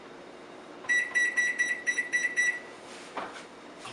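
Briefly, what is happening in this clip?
Microwave oven keypad beeping: a quick series of about six short, high beeps as the cooking time is entered and started. After a click, the oven starts running with a low, steady hum.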